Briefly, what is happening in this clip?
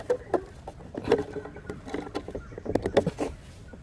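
Hands handling a clear plastic-bottle bird trap, with its wire and pliers.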